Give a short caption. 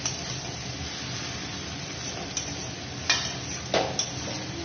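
Cabbage, pea and potato mixture sizzling as it fries down in a metal kadai, stirred and scraped with a metal spatula that clacks against the pan now and then.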